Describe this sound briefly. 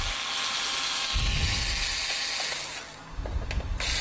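Small handheld electric screwdriver running in spells as it backs out laptop bottom-case screws.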